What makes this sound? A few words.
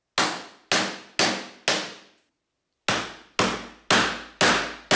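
wood carving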